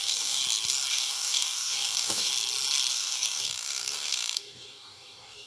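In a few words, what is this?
buzz, birds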